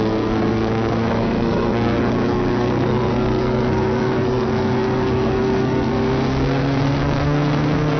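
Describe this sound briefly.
Motorcycle engine running on the road, with loud wind rush on a bike-mounted camera; the engine note slowly climbs and drops several times as the bike changes speed.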